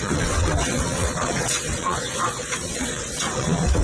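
A person slurping fried rice noodles into the mouth and chewing, with wet mouth sounds and a couple of short clicks.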